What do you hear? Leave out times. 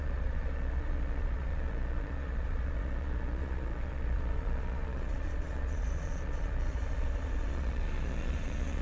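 Boat's generator running steadily with the watermaker working off it, a constant engine hum heard close by below deck.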